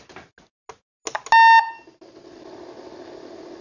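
Datascope Spectrum OR patient monitor giving a single short, clear beep as it powers up, about one and a half seconds in, after a few faint clicks. A faint steady hum follows.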